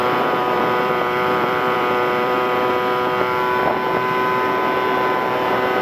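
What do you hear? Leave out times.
An RC plane's motor and propeller heard from the onboard camera: a steady whine that steps in pitch a few times.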